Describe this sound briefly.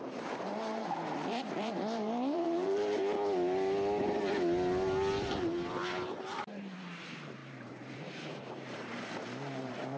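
Competition cars accelerating hard up a hillclimb course one after another. Each engine note climbs in pitch and drops back at the gear changes, several times over.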